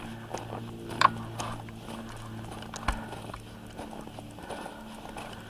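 Footsteps crunching on packed snow in microspikes, with the taps of trekking poles in a steady walking rhythm; one sharp click stands out about a second in. A steady low hum runs underneath and stops about three and a half seconds in.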